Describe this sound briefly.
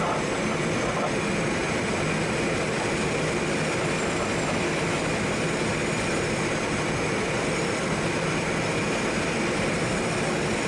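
Steady rush of airflow around the canopy of a Super Blanik two-seat glider in flight, with no engine, and a faint steady high whistle under the rush.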